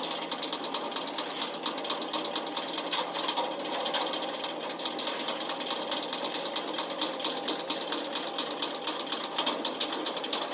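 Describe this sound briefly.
Gut ship's diesel engine running with a fast, steady clatter.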